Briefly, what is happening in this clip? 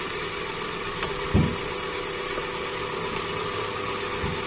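Ceiling fan being tested through a stepped rotary fan regulator: a few sharp clicks from the switchboard.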